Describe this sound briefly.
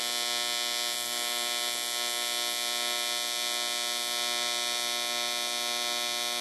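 AC TIG welding arc on aluminum from a YesWelder TIG 200P set to 120 Hz AC frequency: a steady, loud buzz.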